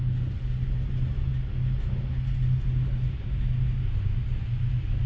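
Steady low rumble and hum inside a small cable car cabin as it rides up its cable.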